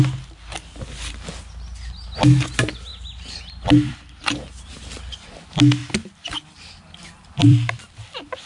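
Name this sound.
axe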